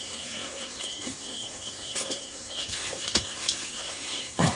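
Crickets chirping steadily in rapid, pulsing high-pitched trains, with a few soft clicks and one louder knock near the end.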